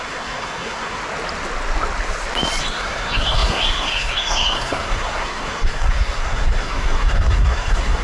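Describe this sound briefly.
River water running steadily, with low gusts of wind buffeting the microphone.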